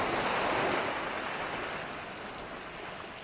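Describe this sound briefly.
Sea waves breaking and washing up a sandy beach.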